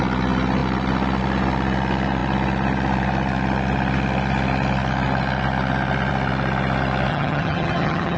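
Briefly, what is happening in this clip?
Massey Ferguson 185 tractor on tracks, its four-cylinder diesel engine running steadily under load while rotavating a flooded paddy field.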